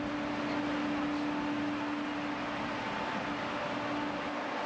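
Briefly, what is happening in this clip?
Steady drone of a standing Amtrak Acela train's onboard equipment.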